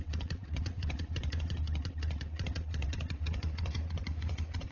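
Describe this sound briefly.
Harley-Davidson Shovelhead V-twin running steadily, with a dense stream of low exhaust pulses.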